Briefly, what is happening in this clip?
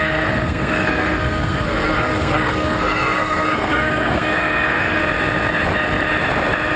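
Electric motor and propeller of a Multiplex EasyStar foam RC plane, heard from a camera on board.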